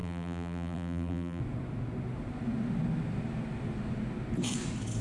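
MIG welding torch striking two short arcs on thick carbon steel plate near the end, under a second apart: tack welds being tried. A steady low machine hum runs underneath.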